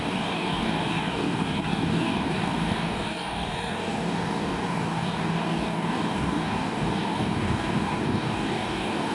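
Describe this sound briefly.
New Holland 4710 4WD tractor's diesel engine working hard, pulling a trolley loaded with river sand up a dirt slope. Steady running.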